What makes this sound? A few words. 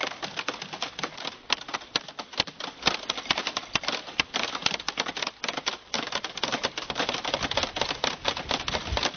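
plastic costume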